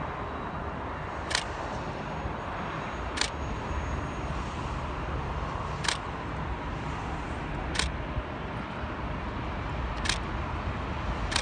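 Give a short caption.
Steady traffic hum.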